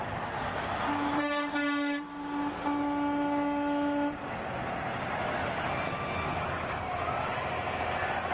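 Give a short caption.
A convoy of trucks passing with engine and road noise.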